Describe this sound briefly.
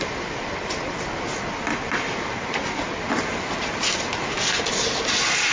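A sheet of origami paper being handled and folded by hand: faint scattered crinkles and creasing scrapes.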